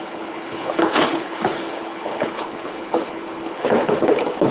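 Cardboard boxes being handled: a product box is lifted out of a cardboard shipping carton, knocking and scraping against it with some packaging rustle. There are sharp knocks about a second in and a cluster near the end, over a steady low hum.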